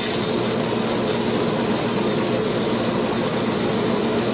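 Small electric motor in a model locomotive chassis running steadily through its worm gear, turning the wheels, side rods and valve gear: an even whirring hum. It drops a little in level just after the start.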